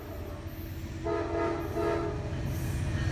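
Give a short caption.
Amtrak passenger train headed by three GE P42DC diesel locomotives passing close by.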